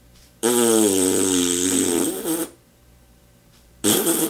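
A person making a loud, silly nonsense vocal noise for a hand puppet: a long wavering buzzy call lasting about two seconds, then a second short burst near the end.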